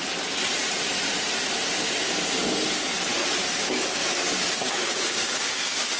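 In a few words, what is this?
water tap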